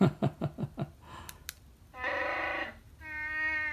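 Chewbacca (Wookiee) growls and roars played by a Brickstuff Lego light-and-sound kit: a quick run of gruff barks in the first second, then two longer roars, the second falling in pitch.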